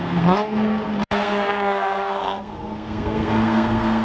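Sports car engines running at speed on a race circuit. Just after a brief cut in the sound about a second in, one car's engine note falls in pitch as it goes past, then a steady engine note holds.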